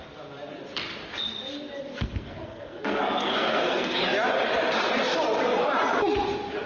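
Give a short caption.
Indistinct voices of several people talking in a large, echoing sports hall.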